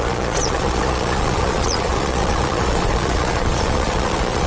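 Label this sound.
outdoor ambience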